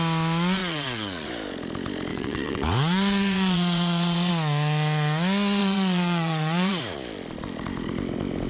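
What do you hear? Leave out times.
Petrol chainsaw cutting oak.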